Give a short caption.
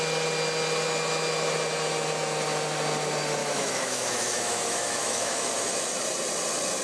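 Homemade turbocharger jet engine running: a turbine whine climbs slowly in pitch over a loud rushing noise and a low hum.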